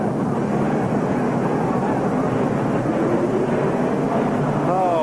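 NASCAR Cup stock car's V8 engine running hard through a burnout, its rear tyres spinning and smoking, as a steady, dense noise.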